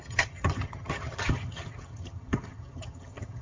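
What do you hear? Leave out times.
Silence.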